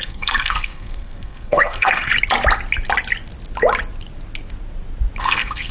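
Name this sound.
water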